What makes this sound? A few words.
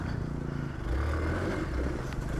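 motorcycle engine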